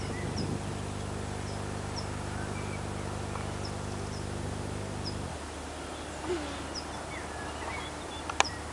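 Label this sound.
birds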